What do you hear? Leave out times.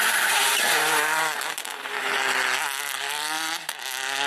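Skoda Octavia rally car's engine revving hard through the gears at speed, its pitch climbing and dropping repeatedly with the shifts, with abrupt jumps in the sound a few times.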